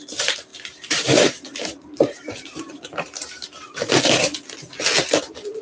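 Scissors cutting through packing tape on a cardboard shipping box, with irregular scrapes, snips and rustles of tape and cardboard flaps.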